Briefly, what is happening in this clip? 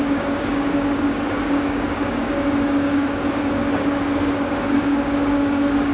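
Refrigerated truck's cooling unit running with a steady hum and one strong low tone, with an occasional faint knock of a box or crate being set down.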